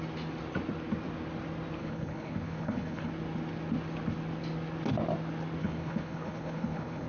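Spoon stirring thick, mashed-potato-like hot-process soap in a slow-cooker crock: irregular squelches and light knocks against the bowl, with a louder knock about four and a half seconds in, over a steady low hum.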